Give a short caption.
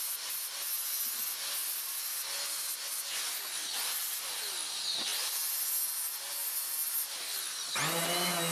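Angle grinder with a flap disc grinding the rusty steel bit of a double-bit axe head, its pitch sliding up and down as it is pressed into the metal.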